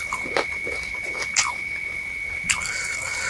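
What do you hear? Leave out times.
Close-miked eating sounds: a chicken leg and egg being chewed and smacked, eaten by hand, in scattered wet clicks.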